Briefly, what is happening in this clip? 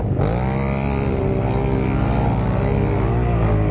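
Can-Am ATV engine revving up and down over and over under heavy load while churning through thick mud.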